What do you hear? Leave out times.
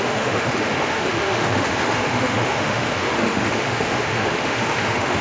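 Small creek waterfall pouring over a fallen log into a shallow pool: a steady rush and splash of falling water.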